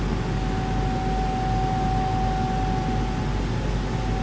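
Laser cutting machine running, a steady hiss of fans and air with a constant high tone through it.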